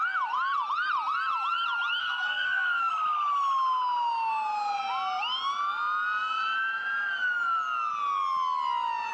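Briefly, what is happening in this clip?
Several police car sirens sounding at once as the cars pass, their slow rising-and-falling wails overlapping.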